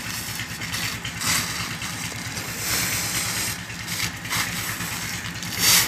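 Dry rustling and crunching as handfuls of red granular insecticide are scooped into a crinkling plastic bag, with several brief louder rustles, the biggest about five and a half seconds in, over a faint low rumble.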